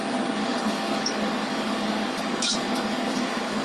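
Steady whir and hum of lab equipment cooling fans, with one short, sharp high-pitched sound about two and a half seconds in.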